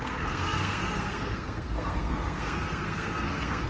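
Steady street traffic noise: vehicle engines running with a low rumble.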